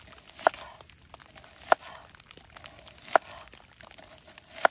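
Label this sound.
knife chopping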